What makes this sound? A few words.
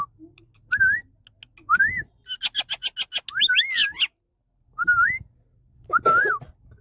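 parrot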